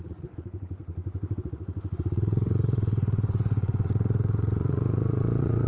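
Yamaha R15 V3 motorcycle's single-cylinder engine running under way with a steady pulsing beat, getting clearly louder about two seconds in and holding there.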